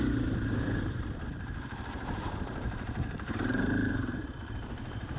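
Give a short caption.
Off-road vehicle engine running on a trail, revving up several times, with some clatter from the vehicle over rough ground.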